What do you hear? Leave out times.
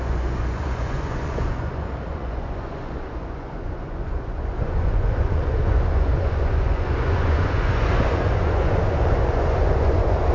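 A car driving.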